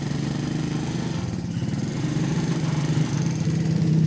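Small motorcycle engine running steadily and getting louder toward the end as the bike pulls away towing a bakso cart; it is running again after a new spark plug was fitted.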